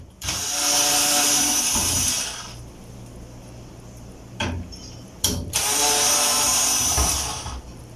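Cordless screwdriver running in two bursts of about two seconds each with a steady whine, backing out the screws that hold a clothes dryer's drum support bracket. A few short clicks come between the bursts.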